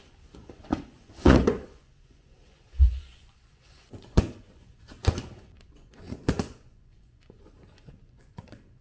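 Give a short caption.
Irregular knocks and thuds, as of objects being handled and set down, about a dozen over the stretch.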